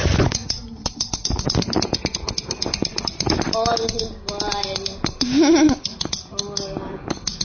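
A rapid run of sharp clicks and rattles as a small plastic object is fingered and turned in the hands inside a cardboard box. The clicking starts about a second in and thins out after about five seconds.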